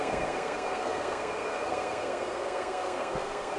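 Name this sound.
miner fans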